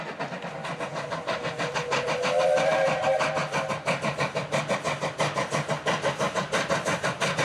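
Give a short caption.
South African Railways class 19D steam locomotive working hard with a passenger train.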